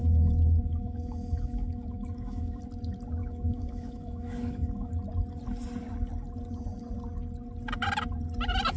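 Island Hopper electric kayak trolling motor running at a steady speed with a constant whine, over water and rumble noise that drops off about half a second in. Near the end, two short pitch-bending calls.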